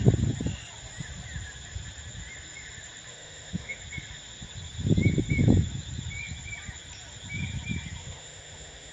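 Wind buffeting the microphone in three low gusts, the loudest at the start and about halfway through. Underneath is a steady high drone of insects and a run of short, repeated chirps.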